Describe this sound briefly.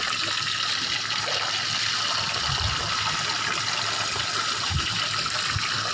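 Fish frying in a pot of hot oil: a steady sizzle, with a few soft low thumps.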